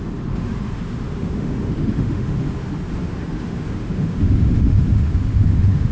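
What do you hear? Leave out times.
Thunder rumbling over steady light rain.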